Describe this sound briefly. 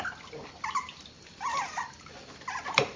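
Small puppy whimpering during its bath: several short, high whines that bend in pitch.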